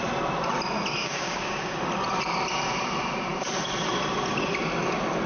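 Badminton rally: sneakers squeaking on the court floor and racket strikes on the shuttlecock, about three sharp hits a second or more apart, over a steady background din in the hall.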